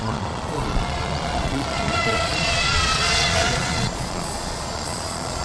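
Whine of the small electric motors of a radio-controlled FPV aircraft in flight, rising in pitch from about one and a half seconds in and cutting off sharply about three and a half seconds in. A steady low rumble of wind on the microphone underlies it.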